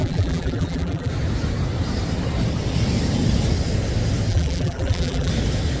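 Ocean surf breaking and washing against rocks: a steady rush of white water over a low, continuous rumble.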